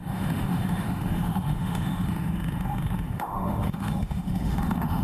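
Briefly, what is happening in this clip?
Wind and road noise on an action camera riding with a mountain bike along paved road, with a steady low hum and motor traffic alongside.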